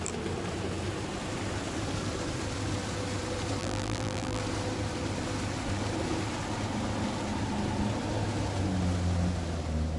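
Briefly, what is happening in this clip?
Engine of a Sherp amphibious ATV running as it wades through a flooded ford, with water churning around its big low-pressure tyres.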